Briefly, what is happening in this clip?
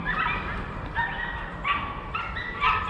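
A pack of hunting hounds baying on a fox's trail.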